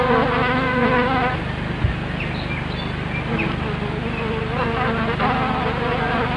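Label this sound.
fly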